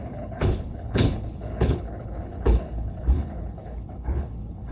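Motor-driven Dillon 1050 progressive reloading press being jogged through its stroke in short steps, giving a series of sharp clicks and knocks about once every half second to second over a low drive rumble. Among them the FW Arms decapping die's pin punches the spent primer out of a .223 brass case.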